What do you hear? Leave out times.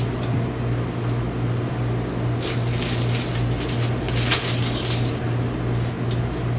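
Gloved hands tie butcher's twine around a chuck roast on a rotisserie spit, giving intermittent rustling and crinkling of paper and foil over a steady low hum.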